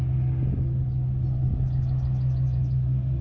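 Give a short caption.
Steady low motor hum, the Old Town AutoPilot kayak's electric trolling motor running, with wind rumbling on the microphone.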